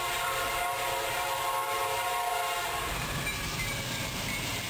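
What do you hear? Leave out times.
Diesel freight train horn sounding several long, multi-tone blasts. Between the blasts a double-stack container freight train rolls past with a steady rumble and clattering wheels on the rail joints.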